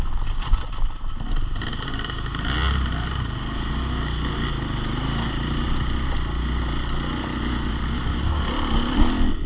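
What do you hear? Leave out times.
KTM enduro motorcycle engine running under load on a dirt trail, its revs rising and falling as the throttle is worked.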